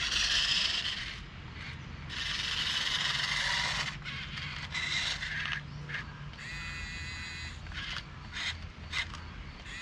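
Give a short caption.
Hunia 1567 RC wheel loader's small electric motors whining through plastic gearboxes as it drives and works its bucket arm. The motors start and stop in about a dozen short bursts.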